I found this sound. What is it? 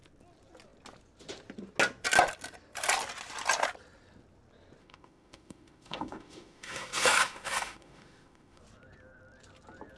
Soundscapes > Urban
Obrero trabaja con pala Honduras
A person digs with a shovel in San Juancito, Honduras. In the late 19th century, it was one of the most important silver and gold mining centers in Central America, operated by a New York-based company.
construction, field-recording, honduras, PERCUSIVE, shovel, tegucigalpa, worker, working